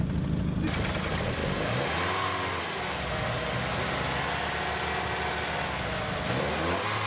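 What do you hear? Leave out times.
Mazda Miata inline-four engine, just brought back after its fuel injectors were cleaned.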